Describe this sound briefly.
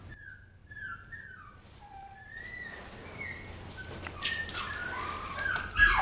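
Five-week-old West Highland white terrier puppies whimpering and yipping in strings of short, high, squeaky cries.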